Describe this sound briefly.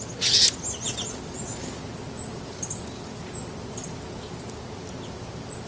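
Small finches chirping.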